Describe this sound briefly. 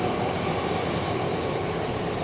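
Alstom C751C metro train heard from inside the car, running at speed with a steady rumble and motor whine.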